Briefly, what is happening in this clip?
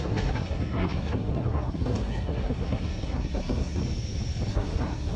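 Passenger train running along the line: a steady wheel-and-rail rumble with quick clicks from the track and wind buffeting the microphone.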